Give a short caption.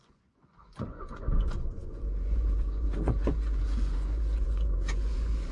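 Scattered clicks and knocks over a low hum.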